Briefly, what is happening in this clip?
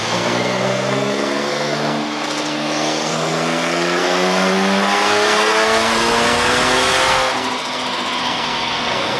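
Turbocharged BMW M50 2.8-litre stroker straight-six in an E36, run at full throttle on a chassis dyno.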